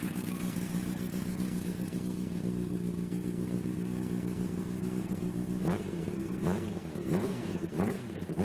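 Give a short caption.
2003 Honda CBR600RR HRC inline-four motorcycle engine through an Arrow exhaust. After a few faint clicks.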